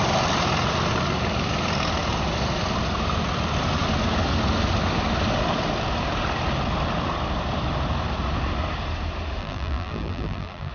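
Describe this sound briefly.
Two British Rail Class 37 diesel locomotives passing while working hard under power ("thrash"). Their English Electric V12 engines run loud and deep.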